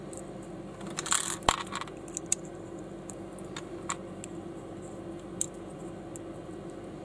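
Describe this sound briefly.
Small Panlos Lego-compatible plastic bricks clicking and snapping as pieces are pressed together, heard as scattered single clicks and four short clusters of clicks. A steady low hum runs underneath.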